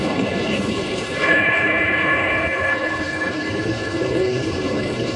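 A ringing chord of several tones that starts suddenly about a second in and fades away over the next two seconds, over a steady rushing noise.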